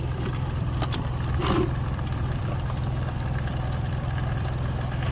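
Portable generator engine running steadily at low speed in its economy (efficient) mode while it warms up, an even low hum. One brief knock comes close to two seconds in.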